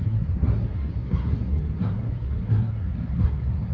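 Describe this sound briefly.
Freight train flatcars loaded with waste containers rolling past: a steady low rumble of steel wheels on rail.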